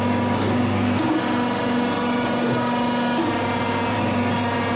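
Kids' amusement excavator ride's electric motor running with a steady whirring hum as the boom and bucket are worked, its lowest part of the hum thinning a little about a second in.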